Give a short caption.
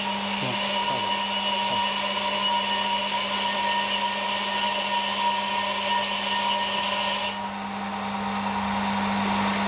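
C9365 brake disc/drum lathe running with a brake disc on its arbor.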